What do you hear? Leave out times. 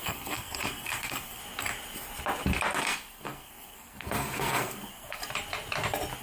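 Irregular clicks, knocks and metallic clatter from a Stanley STGS8100 angle grinder being handled while its grinding disc and flange nut are unscrewed and taken off.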